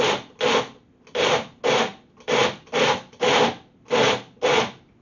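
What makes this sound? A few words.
blender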